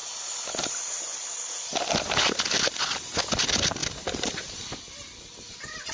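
Electric hand dryer blowing a loud, steady rush of air, switching on suddenly. From about two seconds in, rubbing and knocking sounds mix in and the blowing grows fainter.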